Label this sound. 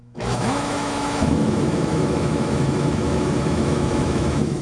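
heater fan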